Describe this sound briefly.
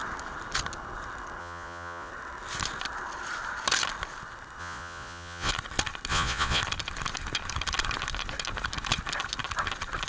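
Rubbing and knocking on a camera worn by a dog: a fading hiss with a few sharp clicks.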